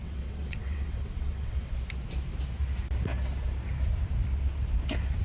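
Small sharp clicks and taps of a GoPro Hero 9 Black camera and its protective case being handled, four in all, the sharpest about two and a half seconds in, over a low steady rumble.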